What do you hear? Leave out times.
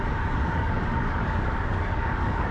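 Steady rush of wind on the microphone and rolling noise of a track bicycle being ridden, with a constant high whine throughout.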